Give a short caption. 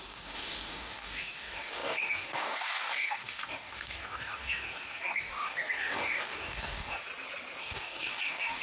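Outdoor nature ambience.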